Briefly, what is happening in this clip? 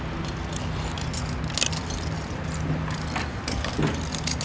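A truck engine idling steadily, with scattered metallic clinks and jingles from a lineman's climbing gear: belt hardware, snaps and steel climbing gaffs being buckled on and the pole strap hooked around the pole.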